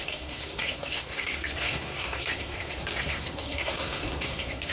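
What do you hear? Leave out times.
Pork drumsticks deep-frying in hot oil in a wok.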